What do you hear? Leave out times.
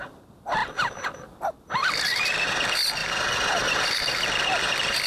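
Scale RC crawler's electric motor and gears whining in a few short throttle bursts whose pitch rises and falls.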